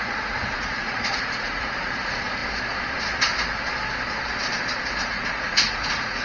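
Steady hissing background noise with a few light taps and clicks, the loudest near the end, as hands press and place pieces of modelling clay on a board.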